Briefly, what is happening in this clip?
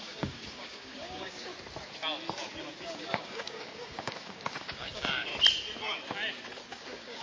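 A basketball bouncing on a court during a streetball game, in irregular sharp knocks.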